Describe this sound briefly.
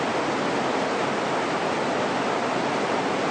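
Heavy rain falling steadily, a dense, even hiss of downpour with water splashing and running off roofs and the train.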